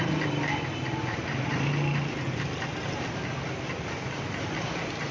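Steady motor hum under a constant noisy wash, with faint fast ticking.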